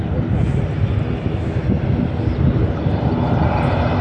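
Airbus A320 jet engines rumbling as the airliner rolls out on the runway after landing. The engine noise swells near the end.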